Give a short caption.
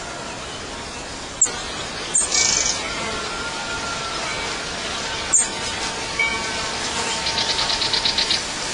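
Birdsong ambience over a steady outdoor hiss. Sharp high chirps.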